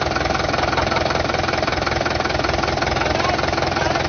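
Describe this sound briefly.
Mahindra Yuvo tractor's diesel engine running steadily at an even speed, with no change in revs.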